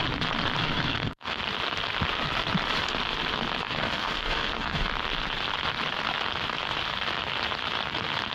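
Steady rain falling: a dense, even patter of drops. The sound drops out completely for a moment about a second in.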